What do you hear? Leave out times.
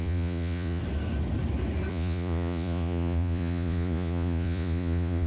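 Loaded covered hopper cars of a CSX freight train rolling past: a loud, steady rumble of steel wheels on rail.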